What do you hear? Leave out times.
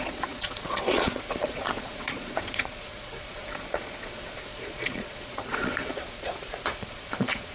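Grinder cap on a bottle of whole black peppercorns being worked over the eggs.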